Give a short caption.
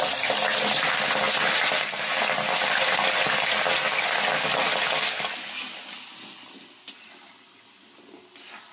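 Whole peeled potatoes deep-frying in hot oil.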